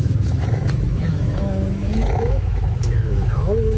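A steady low rumble, with a person's voice speaking softly about one and a half seconds in and again near the end.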